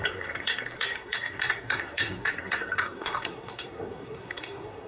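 Brass sev maker (sancha) being closed and its threaded handle turned: a quick run of light metallic clicks and clinks, thinning out after about three and a half seconds.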